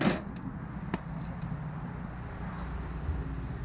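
A few light knocks and clatter as the removed stock plastic grille of an Audi A4 is handled and set aside: two close together at the start, one about a second in and another near the end, over a steady low background hum.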